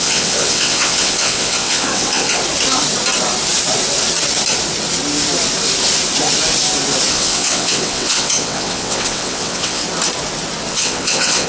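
Yakisoba noodles sizzling on a hot steel teppanyaki griddle, with sharp clacks of metal spatulas against the plate. The clacks come now and then, in quick clusters about seven and a half seconds in and again near the end.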